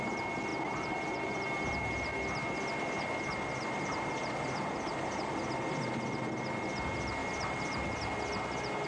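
Aircraft engine droning steadily, with a high steady whine and a fast, even pulsing.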